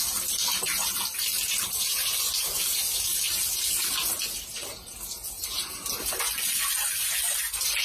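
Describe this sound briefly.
Garden hose spraying water onto a foam filter sponge from a fish tank pump filter, washing the trapped gunk out of it.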